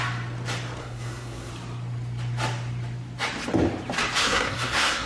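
A woman groaning and breathing hard with effort as she struggles to climb out of a car seat, in two bouts: one near the start and a longer one about three and a half seconds in. A low steady hum runs under the first part and stops a little before the second bout.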